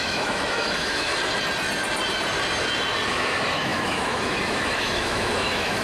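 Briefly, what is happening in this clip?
Empty freight coal cars rolling past, their steel wheels running on the rail with a steady squeal of several wavering high tones over the wheel noise.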